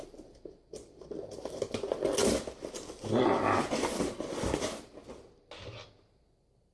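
Cardboard box being worked open by hand: scraping, rustling and tearing of the packaging with a few sharp knocks, stopping after about five and a half seconds and then near silence.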